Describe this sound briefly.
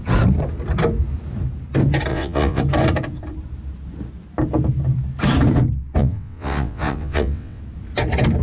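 A wooden canoe seat is being fitted into its hangers: a string of knocks and clatters of wood and hardware against the hull. A cordless drill runs in short spells to drive the mounting fasteners.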